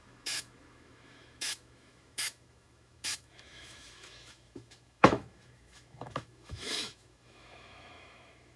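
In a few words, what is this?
spray can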